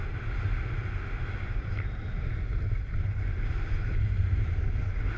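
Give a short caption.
Wind buffeting a GoPro's microphone as a low rumble, while skis hiss and scrape steadily over packed snow on a downhill run.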